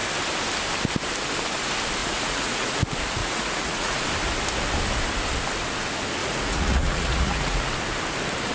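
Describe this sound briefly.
Steady hurricane rain falling through trees.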